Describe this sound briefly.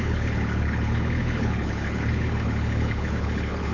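Kubota compact tractor's diesel engine running steadily while it drives the backhoe attachment's PTO hydraulic pump. Its note dips briefly a few times as the backhoe boom is worked.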